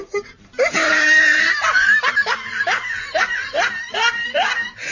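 Someone laughing hard: a breathy start about a second in, then a string of short 'ha' bursts, about three or four a second, that fade out near the end.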